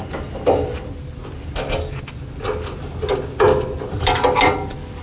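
Phillips screwdriver backing out the tight screws that fix the gas line to an LG dryer's gas burner valve: a string of irregular metallic clicks and scrapes as the bit turns and reseats in the screw heads.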